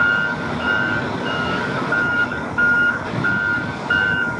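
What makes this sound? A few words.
backup alarm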